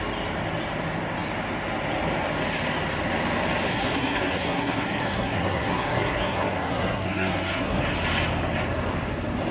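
Handheld kitchen blowtorch burning with a steady hiss, its flame caramelising a layer of sugar on top of a custard-set rice pudding.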